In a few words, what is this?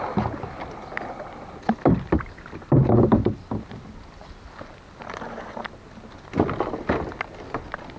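water splashing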